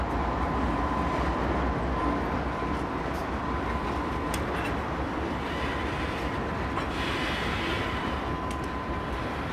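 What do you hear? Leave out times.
Lashup of BNSF diesel freight locomotives passing close by, a continuous rumble with a steady high whine and a few sharp clicks from the wheels on the rails.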